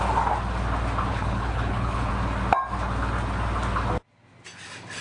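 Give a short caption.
Steady hum and rush of a restaurant kitchen's running equipment, an extractor fan and a lit gas burner.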